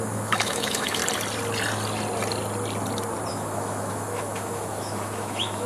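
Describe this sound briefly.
Water splashing and trickling as a black plastic gold pan is dipped and tilted in a tub of water, washing down a concentrate of very fine gold.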